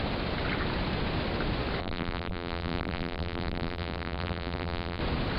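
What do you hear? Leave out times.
Steady rushing noise of river water, with a few faint splashes or knocks.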